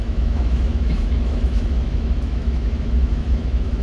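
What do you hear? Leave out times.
Towboat's diesel engines running steadily under way: a deep, even rumble with a constant hum above it.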